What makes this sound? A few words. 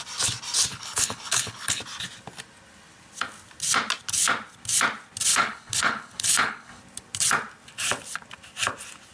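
kitchen knife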